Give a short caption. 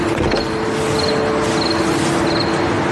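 A Mercedes-Benz SUV pulling up and stopping.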